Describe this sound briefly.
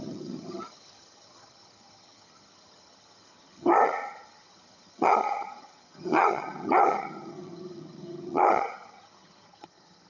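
Rhodesian ridgeback barking in alert. She gives one bark.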